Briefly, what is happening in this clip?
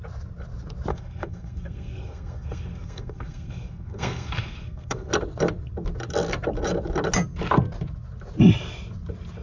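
Metal clicks and clinks of a wrench working loose the upper nut on a Fox-body Mustang's rear shock absorber stud.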